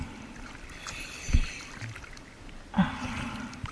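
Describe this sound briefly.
Choppy sea waves slapping and washing over a camera held at the water's surface.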